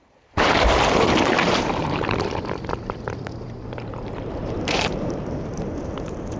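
Underwater sound from a DTAG suction-cupped to a humpback whale: a sudden rush of bubbling, crackling water noise that starts about half a second in and settles into a steady wash, with a brief burst of hiss about four and a half seconds in.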